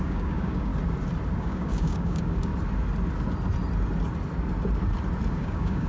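Steady road and engine noise of a car driving along a city freeway: an even low rumble.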